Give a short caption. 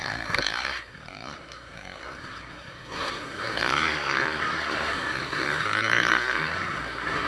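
Motocross dirt bike engines revving on a sand track, the pitch rising and falling again and again as riders open and close the throttle through the corners.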